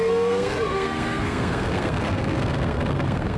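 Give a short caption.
Ducati Multistrada V4 RS's V4 engine under hard acceleration.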